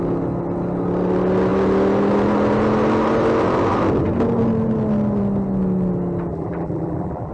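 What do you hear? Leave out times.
A Ford Focus ST track car's engine heard loud from inside the cabin while being driven hard on a circuit. The engine note climbs under throttle and drops back sharply several times, as at upshifts. In two quieter, lower-pitched stretches it eases off, as when slowing for corners.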